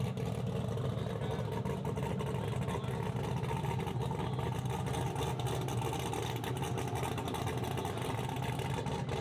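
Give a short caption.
Twin-turbo LSX V8 of a drag-race Chevy Silverado 1500 idling steadily, its sound sitting low and even throughout.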